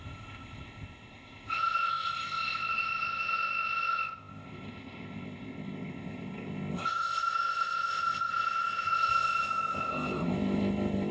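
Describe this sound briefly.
Electroputere 060-DA (LDE2100) diesel-electric locomotive's whistle blowing a steady single-pitched note in four blasts.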